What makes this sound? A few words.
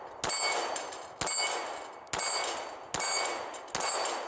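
steel target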